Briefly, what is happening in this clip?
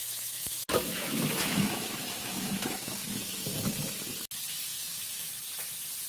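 Pot of water at a rolling boil with potatoes in it, a steady hiss and bubbling.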